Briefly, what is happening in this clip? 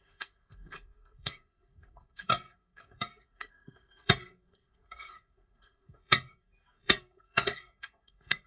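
Eating sounds: chewing and sharp mouth clicks, with a fork clinking and scraping on a plate.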